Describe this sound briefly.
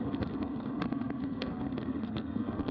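Road bicycle riding along at speed: a steady rumble of road noise with many small rattles and knocks throughout.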